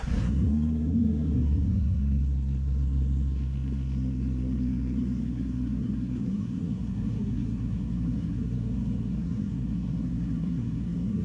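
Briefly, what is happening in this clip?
Third-generation Nissan Frontier's 3.8-litre V6 through a Vibrant StreetPower muffler. It is cold-started: the starter cranks briefly, the engine catches and settles to a steady fast idle.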